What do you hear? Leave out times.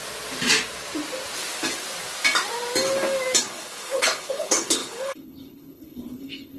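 Chopped mushrooms sizzling in a steel kadhai on a gas stove, with sharp clinks and scrapes of a metal spoon against the pan as they are stirred.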